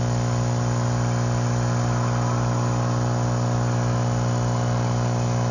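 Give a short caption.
Aquarium diaphragm air pump running with a steady electric hum, pumping air into a sealed battery pack for a low-pressure leak test.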